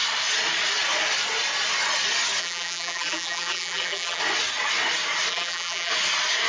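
Steady gritty rasping of a glass muller being worked in circles over a sheet of plate glass through a wet slurry of silicon carbide grit. The abrasive is grinding the glass surface rough so it can be used for grinding pigments.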